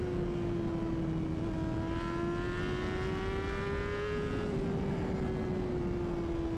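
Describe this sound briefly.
A motorcycle engine running at road speed under heavy wind rush.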